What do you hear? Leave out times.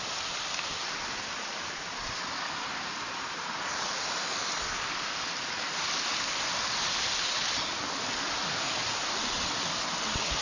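Steady rush of water from a mountain stream and waterfall.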